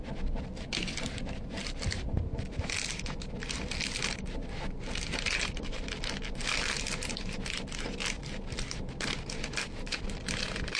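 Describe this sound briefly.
Thin plastic candy wrapper crinkling and tearing as it is picked open by hand: a run of irregular rustles.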